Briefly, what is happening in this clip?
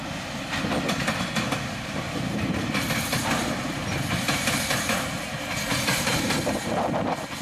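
Freight train wagons rolling past: steel wheels clicking over the rail joints, the sound swelling and dipping as each wagon goes by.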